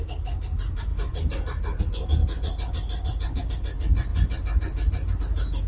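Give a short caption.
Worn-out engine of a 1979 GMC C30 truck running with a fast, even knock over a low rumble; the knock is the sign of a failing engine that is due to be replaced.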